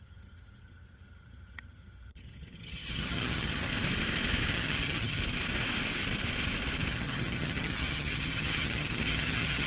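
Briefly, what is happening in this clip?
Wind rushing hard over a camera microphone mounted on the outside of a moving 1965 Ford Mustang, with road and car noise underneath.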